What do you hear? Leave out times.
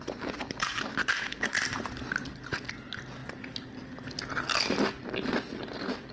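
Close-up eating sounds: crisp fuchka (panipuri) shells crunching and crackling as they are bitten and chewed, in a steady run of sharp crackles.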